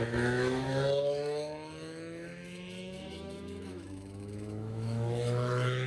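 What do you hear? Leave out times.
Car engines driving past and accelerating, their pitch rising and falling.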